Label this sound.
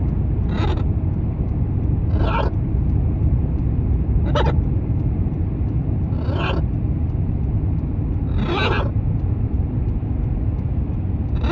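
macaw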